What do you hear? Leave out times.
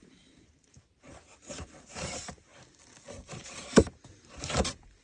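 A knife cutting and scraping along a small fish on a wooden board as it is filleted and skinned.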